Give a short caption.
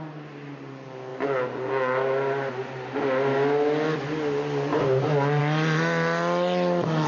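A Ford Sierra rally car's engine pulling hard up a twisting hill climb, its revs climbing and falling again and again through gear changes and lifts for the bends.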